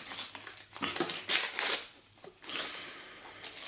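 Gift wrapping crinkling and rustling in several short, irregular bursts as a small package is unwrapped by hand.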